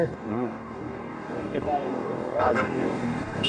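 Roadside traffic noise with a motorcycle engine running close by, under scattered men's voices.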